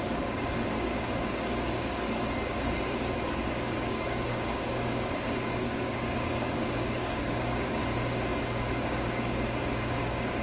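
Steady low hum and room noise, with three faint, short hisses a few seconds apart as an e-cigarette with a freshly cleaned atomizer is puffed on.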